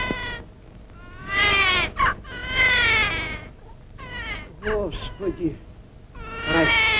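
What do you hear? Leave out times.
A series of drawn-out wailing cries, each one a pitched call that rises and falls, about eight in all.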